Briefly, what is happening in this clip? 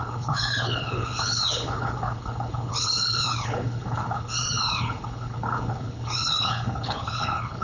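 Kitten mewing over and over.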